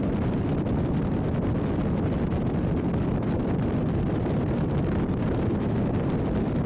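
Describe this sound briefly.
Motorboat cruising at speed, about 40 mph: a steady, loud rush of wind on the microphone mixed with the engine and the hull running over the water.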